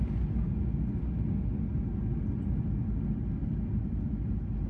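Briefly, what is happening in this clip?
Cabin noise of a Boeing 737-900ER heard from a seat over the wing as it taxis: a steady low rumble from the idling CFM56 engines and the rolling landing gear. A low hum comes and goes, and there are a few light knocks.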